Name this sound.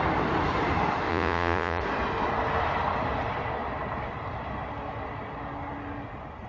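train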